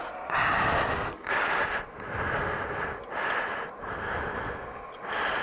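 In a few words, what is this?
breathing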